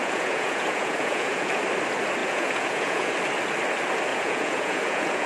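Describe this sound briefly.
Shallow river running fast over a rocky bed, a steady rush of water.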